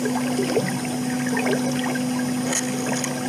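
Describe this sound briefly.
Small gasoline outboard motor pushing a canoe, running at a steady speed with an even hum, with a few light clicks over it.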